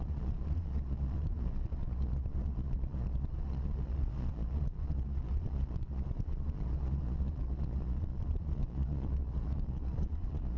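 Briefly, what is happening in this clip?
Wind rushing over a hang glider in flight, buffeting the microphone of the camera mounted on its wing: a low, steady rumble.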